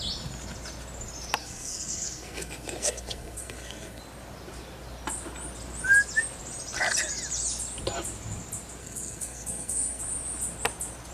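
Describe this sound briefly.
Wild forest birds calling.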